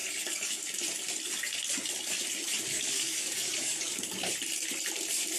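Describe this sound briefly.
Water pouring steadily from a wall tap into a plastic bucket, with a few light knocks.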